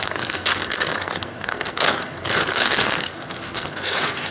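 Clear plastic bag and bubble wrap crinkling as a lens adapter is unwrapped by hand, in irregular crackles that are loudest about two and three seconds in.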